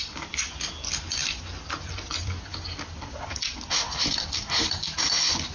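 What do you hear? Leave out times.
Close-up eating sounds: wooden chopsticks clicking against a ceramic bowl.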